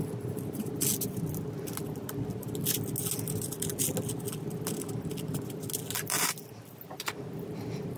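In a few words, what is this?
plastic bag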